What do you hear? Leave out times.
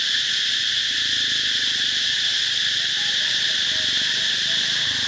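Loud, steady insect chorus: an unbroken high-pitched drone that holds level throughout.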